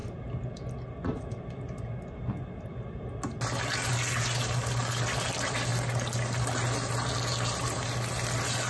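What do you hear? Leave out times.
Sauce bubbling and spattering in a pan as a ladle stirs in potato-starch slurry to thicken it, over a steady low hum.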